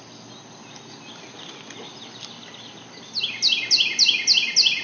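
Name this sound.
bird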